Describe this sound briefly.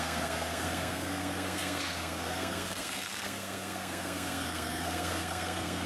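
Crawler bulldozer's diesel engine running at a steady pitch, a deep even drone, while the dozer pushes a tree over with a tree spear blade.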